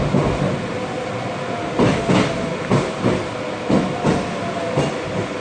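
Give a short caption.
Aichi Loop Railway 2000-series electric train heard from inside the car while running: steady rumble with wheels clacking over rail joints.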